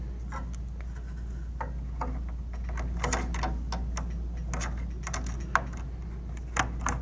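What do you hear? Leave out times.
Screws being fitted by hand and turned in with a screwdriver.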